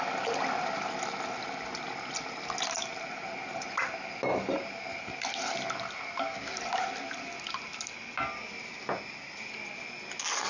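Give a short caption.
Rice grains sizzling in hot butter and oil in an enamelled cast-iron pot, stirred and scraped with a wooden spatula, with many small clicks.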